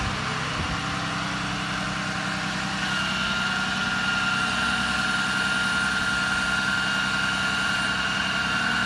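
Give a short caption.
Ram 5500's 6.7-litre Cummins turbo-diesel straight-six idling steadily, growing slightly fainter over time.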